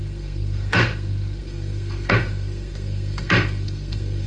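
Kitchen knife slicing through a porcini mushroom cap and striking a plastic cutting board, three sharp chops a little over a second apart.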